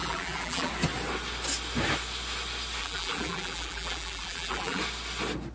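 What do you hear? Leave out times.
MIG welder on steel plate: two brief tack welds.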